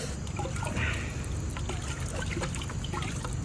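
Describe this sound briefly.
Water trickling and dripping into a clay pot as shucked oyster meat is rinsed by hand.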